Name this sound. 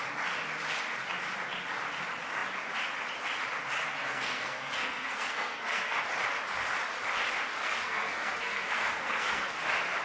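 audience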